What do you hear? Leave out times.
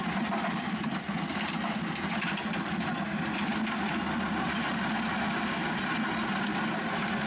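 Wheeled excavator's diesel engine running steadily under load while its hydraulic trench cutter grinds a narrow trench through gravel and soil: one loud, even, continuous din.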